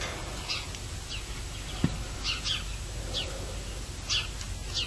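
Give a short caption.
Birds chirping outdoors.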